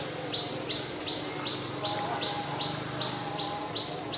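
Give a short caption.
A faint bird call.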